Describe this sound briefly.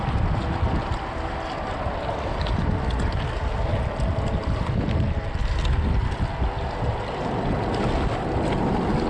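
Wind buffeting the microphone in uneven gusts, over small waves lapping against a rocky shore.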